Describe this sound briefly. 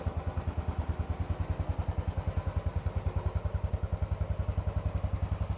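Royal Enfield Bullet C5 Classic's 499 cc single-cylinder four-stroke engine idling with a steady, even thumping beat.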